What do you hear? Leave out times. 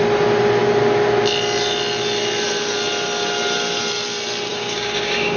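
Table saw running with a steady hum and cutting wood fed across it on a crosscut sled, the sound breaking off and resuming abruptly several times.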